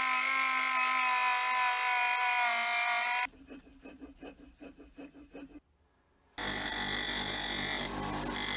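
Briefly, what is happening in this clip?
Power-driven wheels working the steel of an antique screwdriver in a series of short cuts: a bench grinder's motor hum under the hiss of the wheel on steel.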